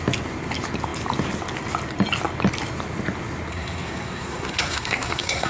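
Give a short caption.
Cat chewing and lapping raw salmon.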